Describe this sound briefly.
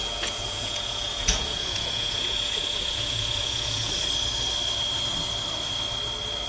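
Steam locomotive C58 363 standing under steam: a steady high-pitched whine of its steam equipment over a low rumble.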